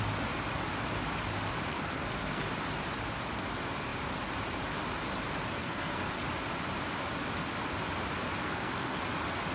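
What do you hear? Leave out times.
Heavy rain falling steadily in a constant hiss.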